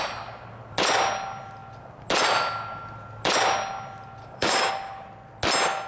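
Walther P22 .22 rimfire pistol fired six times at a steady pace of about one shot a second, each shot followed by the ringing clang of a hit steel target.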